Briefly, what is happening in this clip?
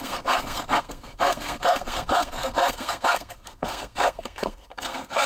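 Hand saw cutting through a wooden board in quick, rhythmic back-and-forth strokes, in several runs with short pauses.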